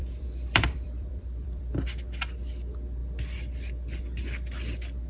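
Spoon stirring thick barbecue sauce on a foam plate: soft scraping and smearing with a few light clicks, one sharper tap about half a second in, over a low steady hum.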